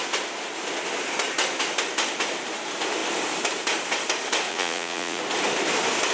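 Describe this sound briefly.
R68A subway train on an elevated steel structure.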